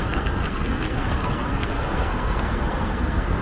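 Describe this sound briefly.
Steady city street traffic noise, a continuous rumble of passing motor vehicles.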